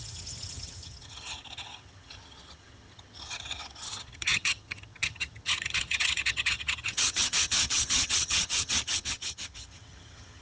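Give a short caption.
Electrolytic rust-removal bath fizzing with rising bubbles over a low hum.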